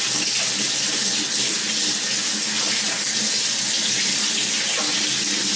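Kitchen faucet running steadily into a sink, the stream splashing over hands being scrubbed during handwashing.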